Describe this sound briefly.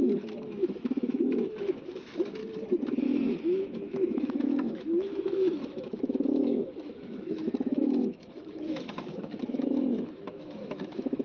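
Racing pigeons cooing over and over, one low arched coo after another: the courtship cooing of a pair being put together for breeding.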